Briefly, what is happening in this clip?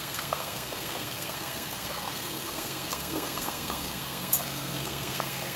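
Crumb-coated paneer pakoda deep-frying in hot oil in a metal wok.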